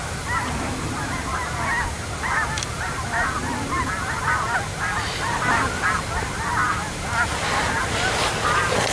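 A flock of geese honking, many short calls overlapping, thinning out near the end.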